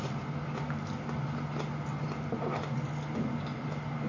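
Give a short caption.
Eating by hand: soft chewing and mouth sounds with scattered small clicks of fingers and food against a plate, over a steady low hum.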